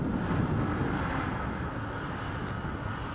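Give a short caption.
Carbureted single-cylinder engine of a 2008 Honda CG Titan motorcycle running through an open, filterless exhaust as it is ridden, amid surrounding road traffic noise.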